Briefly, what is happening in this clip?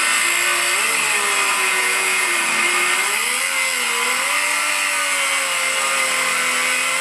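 Angle grinder with an abrasive disc grinding an X into the head of a steel frame rivet, a stage in knocking the rivets out. Its whine sags as the disc bites and climbs back.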